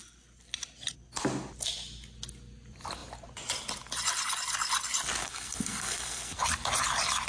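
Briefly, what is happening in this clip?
Kitchen preparation sounds: a string of sharp knocks and thuds of utensils and containers.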